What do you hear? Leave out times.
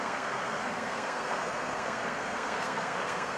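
Steady rushing noise on an Airbus A320 flight deck in flight: airflow around the nose and windscreen together with the air-conditioning, unchanging throughout.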